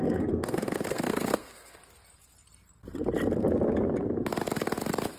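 Two bursts of rapid automatic fire, each a quick run of sharp shots lasting about two seconds. The first stops about one and a half seconds in; the second starts about three seconds in.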